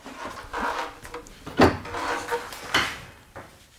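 Knocks and clatter of a bike frame and an air die grinder being picked up and handled on a workbench, with the two loudest knocks about two and three seconds in.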